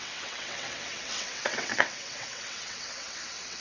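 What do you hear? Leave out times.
Rivarossi Mallet 0-4-4-0 model locomotive and its train of wagons running steadily at full speed on the track, a smooth even whirr from the motor and wheels, not too noisy, its motor freshly fitted with new brushes.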